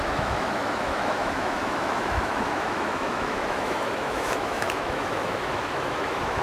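Steady rush of river water running over a shallow rocky riffle, with a few faint low bumps of wind or handling on the microphone.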